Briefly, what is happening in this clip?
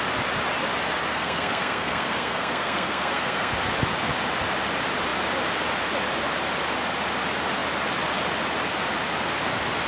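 Steady rushing of a river in flood.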